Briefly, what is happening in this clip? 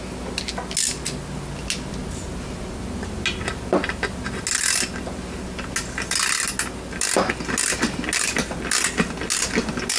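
Socket ratchet clicking in repeated short bursts as it tightens a brass ball valve fitting into the lid of a paint pressure tank.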